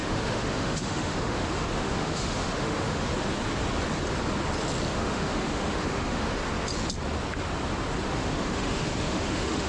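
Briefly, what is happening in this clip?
Steady rush of a mountain stream and waterfalls in a narrow rock gorge, an even roar of water with a few faint clicks.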